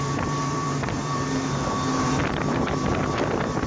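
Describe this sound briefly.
Boston Whaler Conquest under way at speed on twin outboard motors, their steady whine over rushing water, with wind buffeting the microphone.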